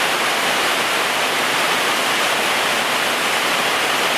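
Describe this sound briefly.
Heavy rain pouring down on garden plants and ground: a steady, even hiss that does not let up.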